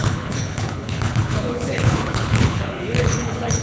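Basketballs being dribbled on a hardwood gym floor, many bounces at irregular spacing, with brief high sneaker squeaks and voices in the hall.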